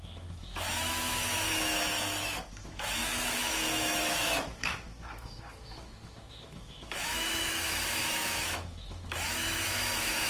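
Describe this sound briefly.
Cordless drill driving screws through metal L clips into a wooden toe kick board.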